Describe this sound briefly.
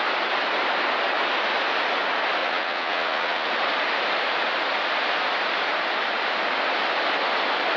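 Ocean surf washing steadily on the shore: a continuous hiss of breaking water with only slight, slow rises and falls and no distinct crashes.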